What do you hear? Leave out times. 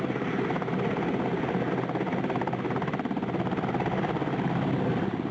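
Westland Sea King helicopter's twin turbine engines and main rotor running steadily.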